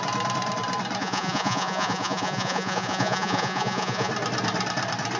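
Chenda drums played in a fast, unbroken roll, the rapid strokes running together into one loud, even pounding.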